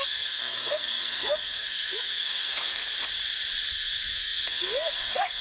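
A steady high-pitched insect drone, with short rising calls repeating about every half second that bunch together near the end.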